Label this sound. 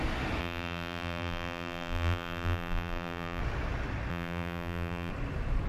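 car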